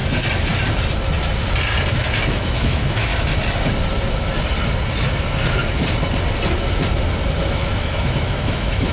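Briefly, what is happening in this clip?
Empty freight gondola wagons rolling past close by: a steady low rumble of steel wheels on rail, with scattered clanks and clicks from the wheels and bogies.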